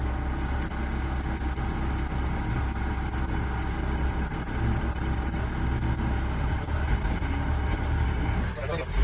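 Mercedes-Benz 307D van's diesel engine running under way, heard from inside the cab as a steady deep drone with road noise.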